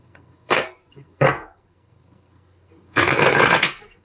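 A tarot deck being shuffled by hand: two sharp card snaps, about a second apart, early in the clip, then a dense, quick run of shuffling that lasts just under a second near the end.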